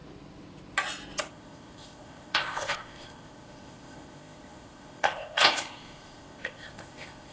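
Small hard objects clicking and lightly clattering as fly-tying tools are handled at the vise: three pairs of short knocks about a second and a half apart, with a few faint ticks near the end.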